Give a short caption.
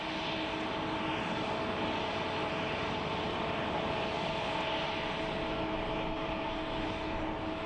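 Rolls-Royce Trent 895 turbofans of a Boeing 777-200ER running at low thrust as the airliner taxis: a constant whine at a fixed pitch over a steady rush of engine noise.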